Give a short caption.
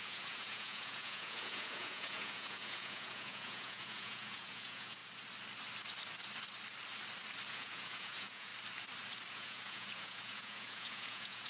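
Steady rain: an even, fairly high hiss of falling rain that holds at much the same level throughout.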